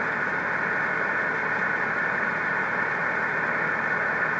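Steady hiss of band noise from a ham radio transceiver receiving upper sideband on the 6-metre band, sharply cut off at the top by the narrow voice filter, with no voice coming through.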